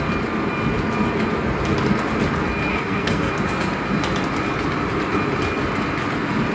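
H0-scale model intermodal freight train rolling past on the layout track: a steady rumble of wheels on rail with irregular sharp clicks, over a faint steady high whine.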